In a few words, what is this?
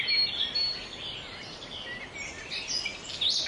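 birds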